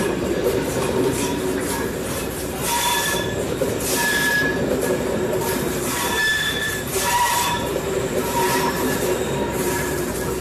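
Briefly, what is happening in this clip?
Steam-hauled passenger train passing close by.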